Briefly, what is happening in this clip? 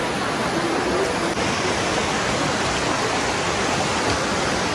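Creek water rushing steadily over rocks. A few short low thumps on the microphone.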